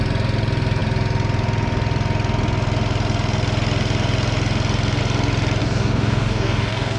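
Small boat engine running steadily at constant speed, pushing a narrow wooden boat along, with a low, even drone.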